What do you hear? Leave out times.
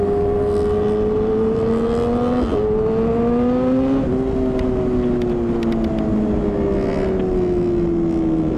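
Kawasaki ZX-6R (ZX-636) inline-four engine running under way at fairly steady revs.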